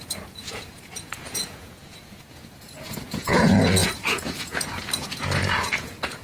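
Alaskan Malamutes vocalizing: a short, low bark-like call about three and a half seconds in, then a quieter one about two seconds later.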